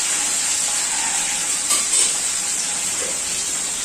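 Boiled chicken pieces frying in hot coconut oil in a small wok: a steady sizzle. Two short clinks about two seconds in.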